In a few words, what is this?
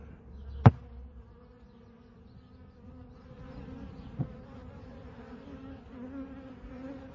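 honey bees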